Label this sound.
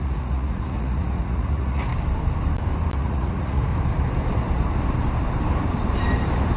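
train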